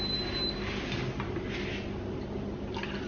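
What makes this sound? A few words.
pouring water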